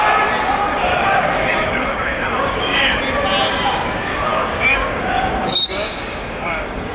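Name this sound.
whistle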